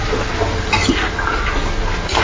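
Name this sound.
spatula and pan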